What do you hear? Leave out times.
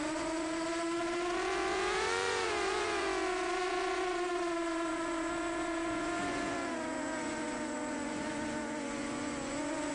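Walkera Runner 250 quadcopter's brushless motors and propellers whining steadily in flight, heard up close from the onboard camera.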